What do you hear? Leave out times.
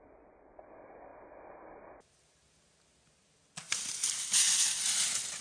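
Whitetail buck crashing away through dry fallen leaves.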